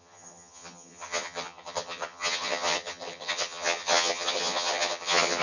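A plastic snack packet crinkling and rustling as a hand rummages inside it, in quick irregular crackles that start about a second in and keep going.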